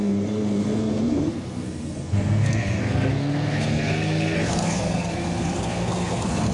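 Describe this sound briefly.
Diesel pickup truck engines pulling hard under heavy load against a weight-transfer sled. The engine note holds, sags and climbs as the load builds.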